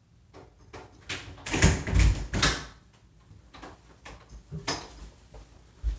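A run of knocks and thuds, the loudest cluster about one and a half to two and a half seconds in, followed by scattered lighter clicks and taps, like a door and other household handling.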